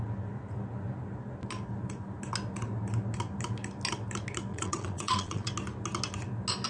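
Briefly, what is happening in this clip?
Metal fork clinking and scraping against a glass bowl while stirring a runny egg and yogurt batter.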